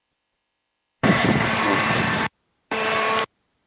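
Steady machinery hum with several fixed tones, heard in two stretches that start and stop abruptly, as a video call's noise suppression lets it through and cuts it out.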